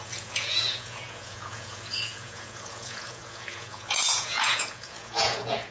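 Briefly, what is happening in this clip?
A metal spatula scraping and clacking against a nonstick kadhai as tomato paste is stirred into a curry.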